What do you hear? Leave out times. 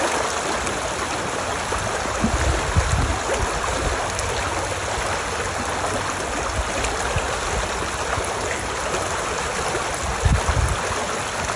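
A storm-swollen creek rushing in flood.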